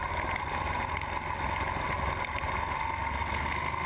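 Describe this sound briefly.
Buell XB12S's V-twin engine running at road speed under a steady rush of wind and road noise, its pitch rising and falling gently a few times with the throttle.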